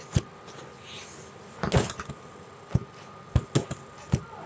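About six sharp taps and knocks at irregular intervals over faint room hiss. The loudest come about a third of a second in and near the end.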